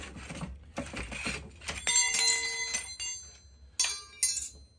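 Scissor jack being lowered with its steel rod handle, the metal rattling and scraping. About two seconds in comes a loud metallic clink that rings on for about a second, and two sharp metal clicks follow near the end.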